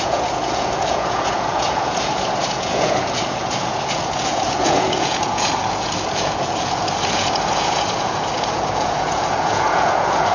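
Hoofbeats of a gray yearling American Saddlebred gelding trotting loose on grass, an irregular patter of footfalls.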